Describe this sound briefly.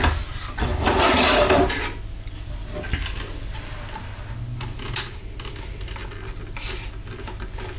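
Plastic parts of a 1/16 Bruder Cat compactor model being handled and pressed together by hand: rubbing and scraping with scattered small clicks.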